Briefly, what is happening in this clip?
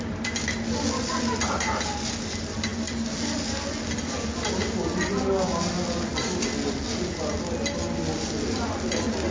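Food sizzling on a steel teppanyaki griddle while the chef's metal spatulas stir, scrape and tap on the plate.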